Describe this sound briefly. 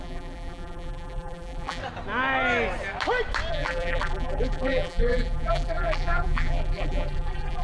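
A steady low hum fades out.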